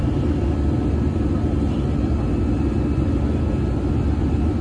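Steady low roar of an Airbus A320-200's jet engines and rushing air, heard from inside the passenger cabin in flight.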